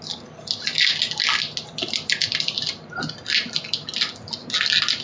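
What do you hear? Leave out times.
Shiny foil wrapper of a 2019 Topps baseball card pack crinkling and crackling in irregular short bursts as fingers pick and pull at its sealed end, trying to tear it open by hand.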